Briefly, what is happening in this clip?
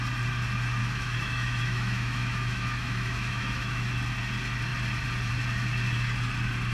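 A fish stocking truck's engine idling steadily: an even, low hum that does not change.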